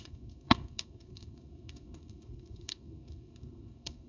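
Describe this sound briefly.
Wood fire of split logs and fresh evergreen boughs crackling.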